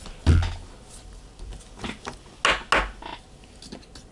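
Trading cards and packs being handled on a table: a soft thump about half a second in, then two sharp clicks close together near the middle, with faint small handling sounds between.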